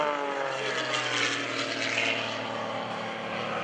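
A 350-horsepower MX-2 aerobatic monoplane's engine and MT propeller running in flight overhead. The pitch falls over about the first second, then holds steady.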